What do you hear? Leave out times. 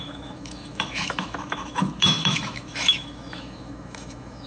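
A pestle and a cockatiel's beak clinking and scraping in a ceramic mortar of seed.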